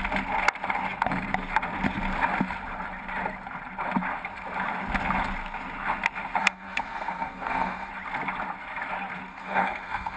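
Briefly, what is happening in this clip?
Water rushing and splashing along the hull of a 505 racing dinghy sailing fast, with irregular slaps and knocks of water against the boat.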